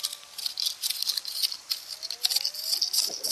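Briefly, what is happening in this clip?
Thin plastic bottle crinkling and crackling as a small knife blade in a wooden handle slices it into a long strip, with many small clicks and a scraping hiss that rises in pitch.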